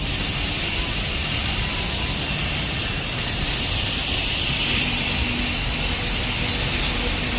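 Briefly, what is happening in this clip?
Steady hiss over an uneven low rumble: wind buffeting the microphone high on an open rooftop.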